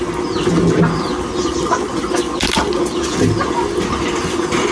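Small birds chirping over a low steady hum, with one sharp click about two and a half seconds in.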